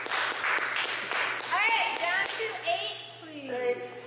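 A few people clapping for roughly the first second and a half, followed by short, high-pitched excited voice sounds.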